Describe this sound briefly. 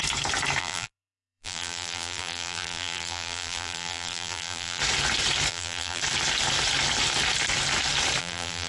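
Flour-coated chicken wings deep-frying in hot oil in a wire fry basket: a dense, steady sizzle and crackle of bubbling oil.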